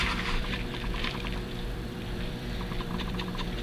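Gloved hands patting and pressing dry coconut fiber onto wet silicone: faint scattered soft taps and rustling over a steady low electrical hum.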